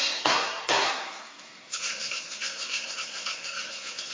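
Three loud knocks on a two-piece metal cocktail shaker, then the shaker being shaken hard: a fast, even rattle of the drink's liquid and muddled jalapeño inside the metal tins, about five or six strokes a second.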